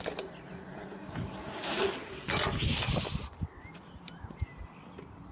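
A bicycle rolling past close on concrete: the tyre hiss swells and rises for a couple of seconds in the middle, with a sharp click partway through that is the loudest sound.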